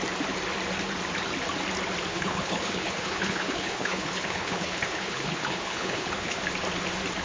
Recorded with a pair of DPA 4060s into an H6 Handy Recorder